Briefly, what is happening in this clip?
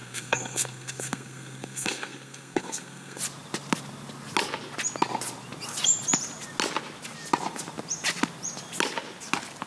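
Tennis balls being struck and bouncing on a court in an ongoing exchange.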